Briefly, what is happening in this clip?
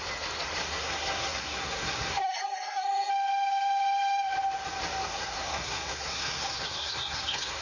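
Small steam tank locomotive working a train with its exhaust chuffing, sounding three long blasts on its whistle, each a steady high note.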